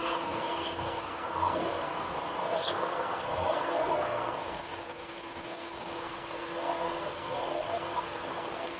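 Ridgid oscillating edge belt sander running with a steady motor hum, and a hissing rasp each time a wooden piece is pressed to the sanding belt to flatten out rough bandsaw marks. There are three distinct passes, the loudest and longest about four and a half seconds in, then lighter sanding.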